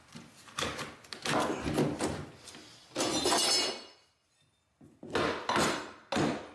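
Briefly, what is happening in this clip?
Hammer blows and cracking, splintering wood as a rotted wooden band joist is knocked loose and broken out of the floor framing. The knocks come in uneven runs.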